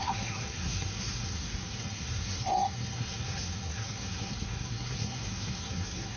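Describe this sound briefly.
A couple of short cluck-like animal calls over steady outdoor background noise with a thin, constant high whine.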